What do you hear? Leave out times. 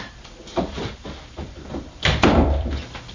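An interior door being handled: scattered knocks and clicks.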